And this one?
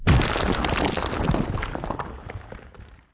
Sound effects > Other
Smashed/demolished brick wall crumbling/caving in
A brick wall being hit heavily, after which you can hear it crumbling and bricks rolling over the floor.